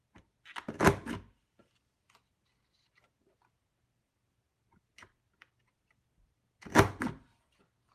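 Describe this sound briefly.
Creative Memories Rollercoaster border punch cutting through black cardstock.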